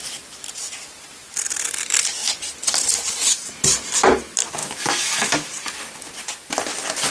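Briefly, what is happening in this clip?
Scissors cutting a strip off a roll of brown gummed paper tape.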